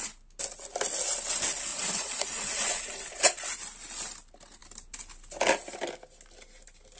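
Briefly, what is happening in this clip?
Crinkling, rustling plastic wrap and protective film being handled around a clear plastic water tank.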